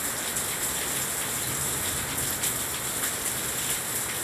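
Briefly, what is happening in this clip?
Heavy rain falling steadily on a glass balcony railing: a dense, even hiss full of small drop impacts.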